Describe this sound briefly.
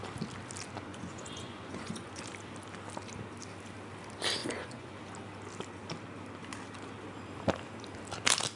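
Close-miked eating: a mouthful of rice with dal and curry being chewed.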